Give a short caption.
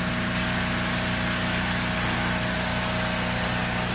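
A motor running steadily with a constant low hum and a faint higher steady tone, with a few faint clicks over it.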